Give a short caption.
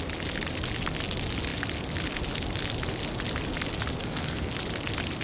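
Three small pool-deck fountain jets spraying water that falls back and splashes onto the shallow tiled pool: steady splashing with a constant patter of droplets.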